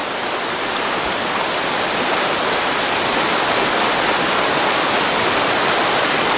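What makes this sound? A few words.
waterfall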